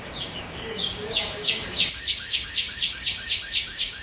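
A bird calling in the background: a faint, rapid series of short descending chirps, about four a second, starting about a second in, growing louder and stopping just before the end.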